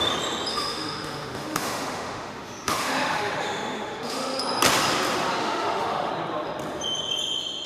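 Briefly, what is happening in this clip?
Badminton doubles rally in a reverberant hall: rackets striking the shuttlecock again and again, each hit echoing, with short high squeaks of shoes on the wooden court floor.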